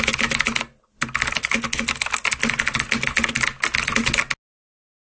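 Computer keyboard typing: rapid key clicks with a short pause about half a second in, stopping about a second before the end.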